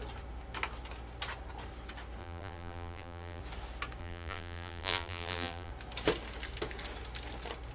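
Clicks and light clatter of a computer's sheet-steel drive cage and a SATA cable being handled, with two sharper knocks about five and six seconds in, over a steady low hum.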